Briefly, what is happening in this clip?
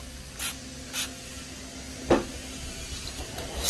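Steel knife blade being hand-sanded wet with abrasive paper.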